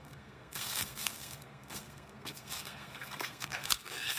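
Plastic bag crinkling and rustling as it is pulled off a hose reel, in irregular bursts with a few light knocks. Near the end a styrofoam packing block is handled and pulled away.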